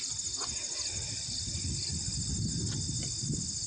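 Insects chirping steadily in a regular pulsing pattern from the roadside grass, over a low rumble that swells about two to three seconds in.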